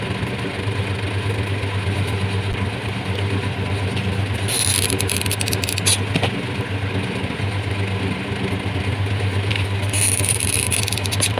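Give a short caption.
Hands handling gold tinsel trim and bamboo skewers.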